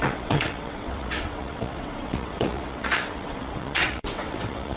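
Control knobs being worked and pulled off the splined volume and bass shafts of an old speaker: a few irregular clicks and scrapes, the loudest a little over two and a half seconds in and another about four seconds in.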